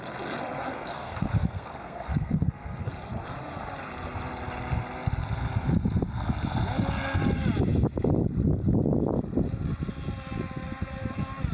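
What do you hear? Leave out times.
Electric motor of a FeiLun FT009 RC racing boat whining as it speeds across the water, the whine rising and falling in pitch with the throttle. Gusts of wind rumble on the microphone.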